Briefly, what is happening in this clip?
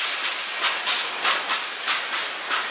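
Freight cars rolling past: steel wheels on rail with a steady hiss.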